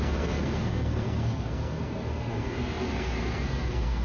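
Steady low background rumble, like road traffic, with no distinct knocks or clicks.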